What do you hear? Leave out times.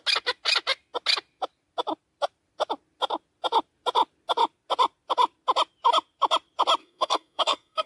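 Chukar partridge calling.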